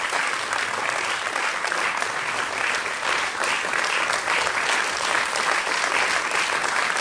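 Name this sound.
applause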